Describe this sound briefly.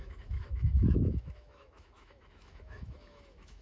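An animal panting in quick, low breaths.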